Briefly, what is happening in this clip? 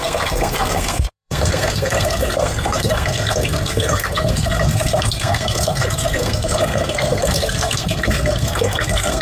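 Running water trickling and splashing steadily.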